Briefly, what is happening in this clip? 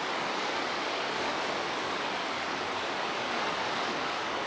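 Pacific Ocean surf breaking and washing up the beach: a steady, loud rush of water.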